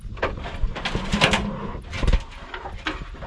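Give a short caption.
A series of irregular sharp knocks and bumps, about a dozen, with rustling and scraping between them: handling noise while rigging fishing lines.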